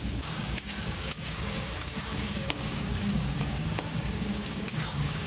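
Curry masala sizzling in a metal kadai as a spatula stirs and scrapes through it. A few sharp clicks come from the spatula striking the pan.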